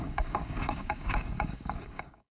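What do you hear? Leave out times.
River water sloshing and splashing around hands as a coho salmon is released.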